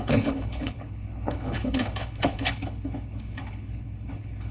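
Irregular metallic clicks and taps as a nut and bolt are started by hand on a mount inside a sheet-steel electrical enclosure, mostly in the first three seconds, over a low steady hum.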